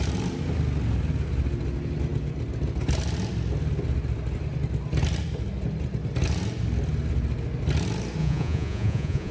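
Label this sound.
motorcycle engine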